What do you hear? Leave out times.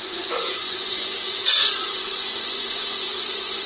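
Vegetables and Malabar spinach leaves sizzling steadily in hot oil in an aluminium pot.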